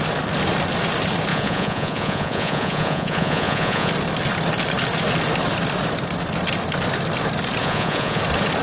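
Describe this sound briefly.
Heavy thunderstorm rain pelting a car's windows and roof, heard from inside the car as a steady, dense patter.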